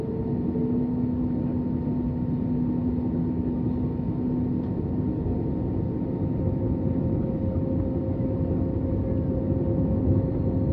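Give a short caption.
Airbus A320's jet engines running at taxi power, heard from inside the cabin.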